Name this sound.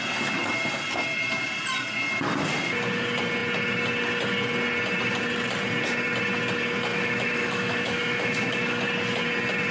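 kitchen machinery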